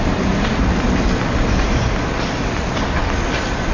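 Street ambience: a steady low rumble of city traffic, with a few faint light ticks.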